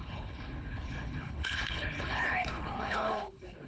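Baseball bat striking the ball with one sharp crack about one and a half seconds in, followed by spectators shouting and cheering.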